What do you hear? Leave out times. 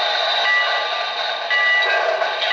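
A model-train bell rings in repeated strokes.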